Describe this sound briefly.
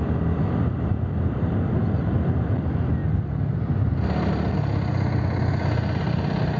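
TVS Ntorq 125 scooter's single-cylinder engine running steadily at low cruising speed, with wind rushing over the microphone.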